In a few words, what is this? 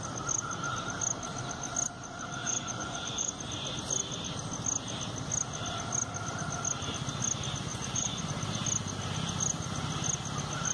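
insect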